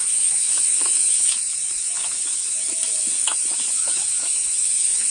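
A steady high-pitched hiss, with a few faint wet clicks and chewing sounds from gnawing meat off a pig trotter.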